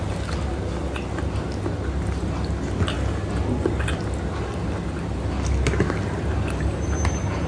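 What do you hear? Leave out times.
A person eating rice and squid adobo by hand: soft chewing and mouth sounds with scattered sharp clicks.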